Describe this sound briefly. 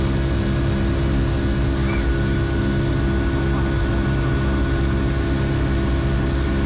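Steady, loud cabin noise of a Boeing 757-200 in flight: its two Rolls-Royce RB211-535E4 turbofans and the airflow make a constant drone with a deep rumble and a few held tones.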